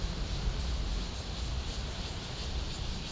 Zhongshan N. Rd., Tamsui District - Walking on the road
Traditional temple festivals, Fireworks sound, Traffic Sound, Cicada sounds
21 June 2015, 18:09